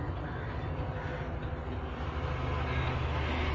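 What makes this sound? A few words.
train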